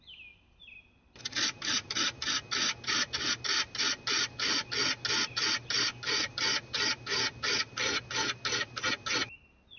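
Tapered diamond-dust sharpening rod rasping back and forth in the serrations of a serrated bread knife, in quick, even strokes of about four a second. The strokes start about a second in and stop near the end.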